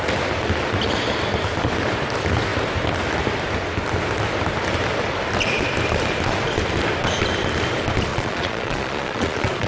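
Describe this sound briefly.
Many handballs being dribbled at once on a wooden sports-hall floor: a steady, overlapping clatter of bounces, with a few short squeaks from athletic shoes on the floor.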